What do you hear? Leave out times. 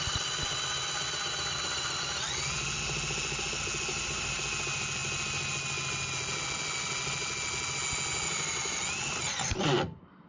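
Cordless drill boring a bolt hole through a steel CB antenna mount bracket, its motor whining steadily.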